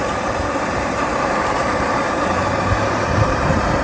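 Steady rushing noise of a heating tool being played on the stuck oil dipstick tube of a Subaru EJ engine, heating the tube until it smokes so it can be pulled free.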